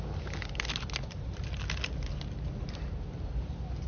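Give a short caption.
Thin clear plastic packaging bags crinkling as they are handled, in short scattered crackles.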